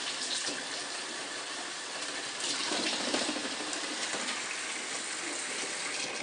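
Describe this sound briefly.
Kitchen tap running into a stainless-steel sink as a kakariki bathes in the stream, with splashes from its fluttering wings.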